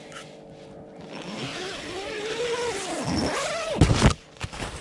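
Strong wind gusting and howling, its pitch wavering up and down as the gust builds. About four seconds in comes a loud, brief buffeting blast.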